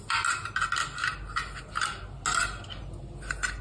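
Light metallic clicks and scrapes of a portable butane camping stove's aluminium body and fold-out pot supports being handled while a butane canister is fitted to it. There is a quick run of short clicks, which thin out after about two and a half seconds, and then two more near the end.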